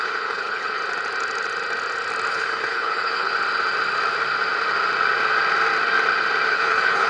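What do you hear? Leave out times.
Harley-Davidson motorcycle engine running at low speed as the bike rolls out with a group of other motorcycles.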